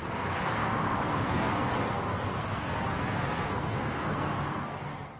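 Steady rush of dense freeway traffic, many cars and trucks passing at speed and blending into one even noise. It fades out near the end.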